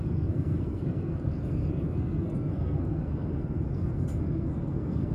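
Steady cabin drone of a Boeing 787 airliner in flight: a constant low rumble of engines and airflow with no change in pitch.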